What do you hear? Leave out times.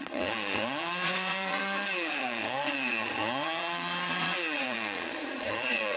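Petrol chainsaw idling.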